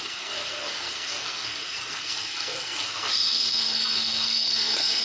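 A steady hiss like running water starts suddenly about three seconds in, with a low steady hum under it and a single click a little later.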